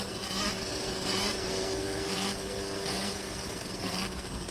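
Dirt bike engine running under throttle during a wheelie, surging about once a second.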